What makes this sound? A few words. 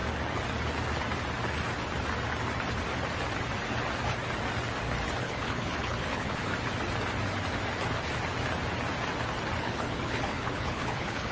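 rain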